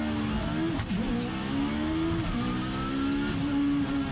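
Twin-turbo Toyota MR2's engine heard from inside the cabin, running steadily as the car is driven at low speed. Its pitch wanders up and down and dips briefly about a second in and again at about two and a half seconds.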